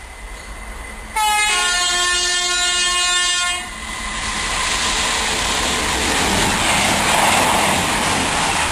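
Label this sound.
train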